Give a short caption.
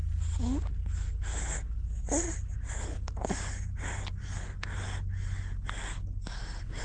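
Infant feeding from a milk bottle.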